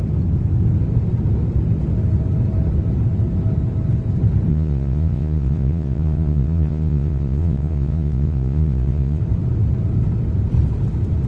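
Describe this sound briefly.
Boeing 777-200ER's Rolls-Royce Trent engines spooling up to takeoff thrust, heard from the cabin.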